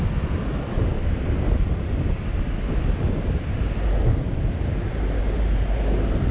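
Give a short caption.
Ocean surf breaking and washing up the beach, a steady rushing noise.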